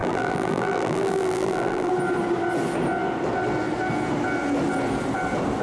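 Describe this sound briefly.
Keihan electric commuter trains moving through a station: the traction motors whine, rising and falling in pitch, and the wheels clatter over rail joints, over a steady high ringing tone.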